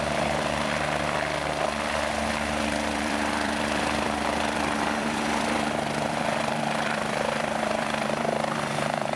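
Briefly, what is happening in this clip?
Eurocopter BK 117 rescue helicopter's main rotor and twin turbine engines running steadily as it descends and hovers in to land. Constant low tones sit under the rotor noise.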